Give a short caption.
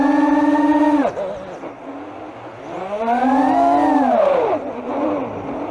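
FPV quadcopter's brushless motors and propellers whining, the pitch following the throttle.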